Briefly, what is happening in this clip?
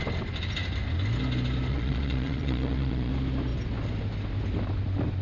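Side-by-side UTV engine running under way on a rocky dirt trail.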